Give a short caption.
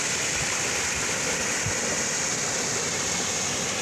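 Steady rushing outdoor noise, strongest in the high range.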